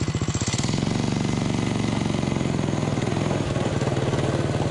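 Stock Briggs & Stratton 5 hp flathead single-cylinder engine on a go-kart running hard, heard close up from the driver's seat; its rapid firing pulses rise in pitch about a second in as it revs up, then hold steady.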